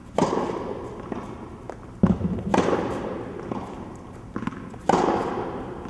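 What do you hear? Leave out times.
Tennis ball struck by a racket over and over in a groundstroke rally, each hit ringing on in an indoor tennis hall.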